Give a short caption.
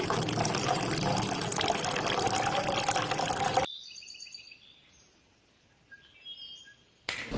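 Water poured from a metal cup into a tin can holding cement powder.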